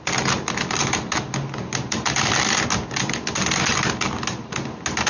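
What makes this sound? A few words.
Rubik's cube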